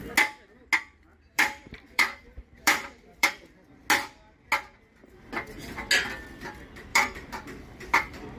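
Sharp, ringing metal-on-metal hammer strikes, evenly paced at about one every two-thirds of a second. A mechanic is knocking out a dent pushed into a scooter's front body in a collision.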